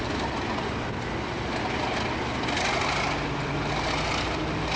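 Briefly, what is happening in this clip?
Class 37 diesel locomotive's English Electric V12 engine running at the platform.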